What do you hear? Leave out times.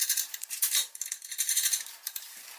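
Small steel hardware (bolts, nuts, washers, brackets) being handled and fastened by hand on a metal assembly: irregular metallic clinks, clicks and short scrapes in uneven clusters with quiet gaps between.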